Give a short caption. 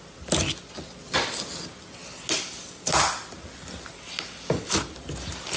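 Clear slime being squeezed and pressed by fingers, giving a scattered series of short sticky clicks and pops.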